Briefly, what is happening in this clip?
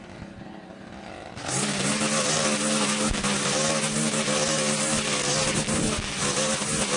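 Gas string trimmer's engine dropping to a low idle.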